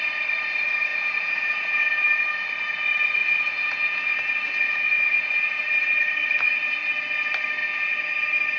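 H0-scale model freight train running, with a steady high whine that holds one pitch. Faint ticks come twice near the end.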